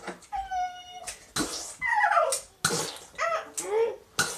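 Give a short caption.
A boy's voice making short wordless yells and vocal noises in bursts.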